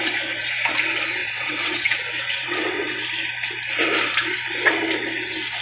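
Tap water running into a sink, with irregular splashing as water is scooped and splashed onto the face to rinse after a shave.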